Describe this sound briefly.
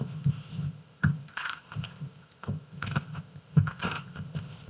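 Paper strips and card being handled, pressed down and slid on a craft mat: a string of light clicks, taps and rustles, irregularly spaced, over a steady low hum.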